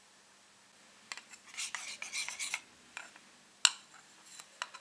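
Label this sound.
spoon stirring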